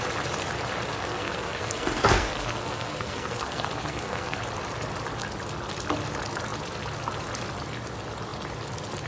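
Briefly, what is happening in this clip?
Broth sizzling and bubbling steadily in a hot pan of sautéed meat.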